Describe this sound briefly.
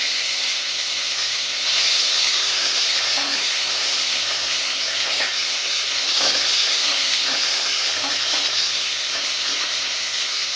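Fish pieces frying in hot oil in a steel kadhai, a steady sizzle that jumps louder several times as more pieces are slid into the oil.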